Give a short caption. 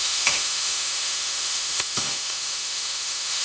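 Floured calamari frying in oil in a cast-iron skillet, sizzling steadily with scattered sharp pops and clicks.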